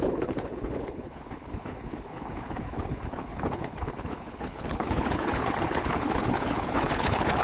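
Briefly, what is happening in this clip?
Road and wind noise of a moving car, with wind buffeting the microphone.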